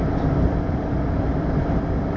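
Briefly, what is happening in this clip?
Hino LKG-KV234N3 diesel city bus running steadily: an even engine hum with a few constant low tones and no revving or change in pitch.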